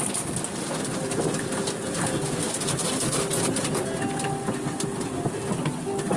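Soft-cloth curtain strips of an automatic car wash slapping and dragging over the car, with many quick slaps and a steady wet wash of noise, heard from inside the car.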